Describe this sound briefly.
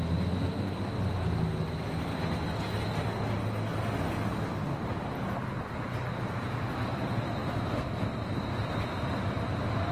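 Electric streetcar passing close by on street track among road traffic.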